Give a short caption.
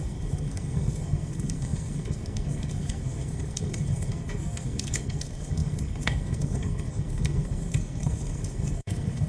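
Campfire burning: scattered sharp wood crackles and pops at irregular intervals over a steady low rumble.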